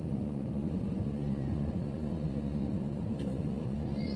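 Steady low rumble of airliner cabin noise, the jet engines and rushing air heard from a window seat over the wing during the descent to land.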